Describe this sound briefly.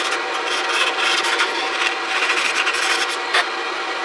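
Sandpaper rubbed by hand over the mating flange of a differential third member in quick, irregular scrubbing strokes, cleaning the sealing face before RTV goes on.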